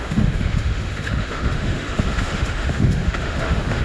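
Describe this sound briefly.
Mountain bike descending a rough downhill dirt trail: a steady rumble of tyres over the ground with the bike rattling and knocking over bumps, and wind rushing over the camera microphone.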